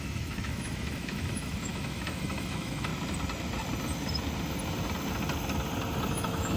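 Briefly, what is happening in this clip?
Heavy diesel engines of a SANY single-drum roller and a Komatsu D51PXi crawler dozer running close by, a loud steady rumble.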